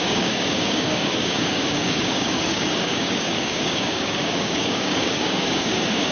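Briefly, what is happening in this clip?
Heavy rain pouring down steadily in a downpour, a dense even hiss with no letup.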